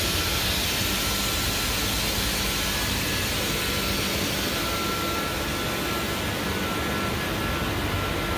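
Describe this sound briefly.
Steady drone of running industrial machinery in a machine shop, with a constant low hum and a thin steady whine.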